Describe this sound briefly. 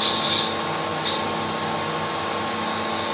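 Automatic CNC wood lathe turning small wooden parts, running steadily with the cutting noise of the tool on the wood.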